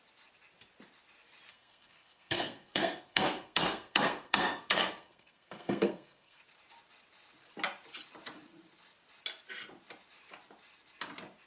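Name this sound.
hammer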